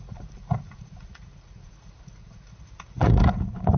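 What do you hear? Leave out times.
Underwater sound from a camera on a speargun: a low rumble of water with many scattered clicks and knocks.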